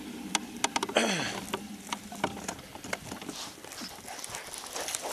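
An electric trolling motor hums steadily, then winds down and stops about a second in. After that come scattered clicks and knocks of fishing gear against a small plastic boat.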